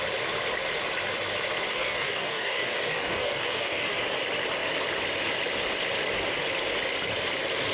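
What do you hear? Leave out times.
Chicken pieces frying in oil in a steel pot, a steady crackling sizzle.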